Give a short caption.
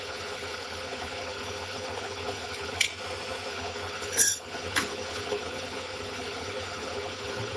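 Bosch electric kettle heating water with a steady hiss and low hum, with occasional light clinks of glass and dishes.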